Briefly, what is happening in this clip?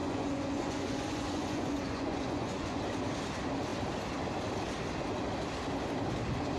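Indian Railways train horn held in one long continuous blast as the train approaches at speed, growing steadily louder.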